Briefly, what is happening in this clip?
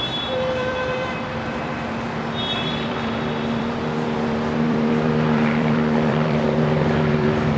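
Fire engines running at a fire scene: a steady vehicle rumble over a general noise bed.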